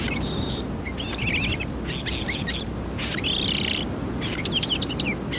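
Small birds chirping and trilling in short phrases that come every second or so, over a steady low rumble.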